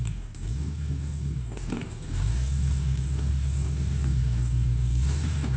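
Off-road buggy's engine revving in two short bursts, then held at high revs for several seconds under load on a steep climb.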